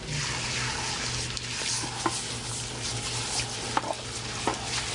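Garden hose spray nozzle spraying water onto and into glazed clay flower pots, rinsing off dust: a steady hiss of spray on the clay that starts about half a second in, with a few small splash ticks.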